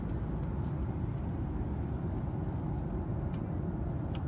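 Steady low rush of Boeing 737-800 cabin noise in cruise: airflow and engine noise heard from a window seat, with two faint clicks near the end.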